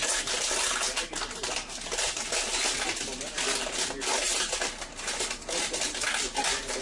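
Silver foil trading-card pack wrapper crinkling and rustling as it is handled and pulled open by hand, an uneven run of short sharp crackles.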